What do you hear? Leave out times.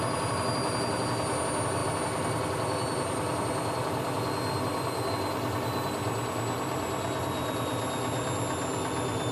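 Siemens WM14S794GB front-loading washing machine slowing down from its 1600 rpm final spin. The motor's whine falls steadily in pitch over a constant drum rumble, and the sound eases a little as the drum slows.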